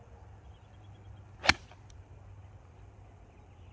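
Golf club striking a ball in a full-speed swing: a single sharp crack of the clubface compressing the ball off the turf, about one and a half seconds in.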